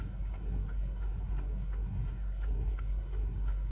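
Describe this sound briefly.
Semi-truck's diesel engine running, heard inside the cab.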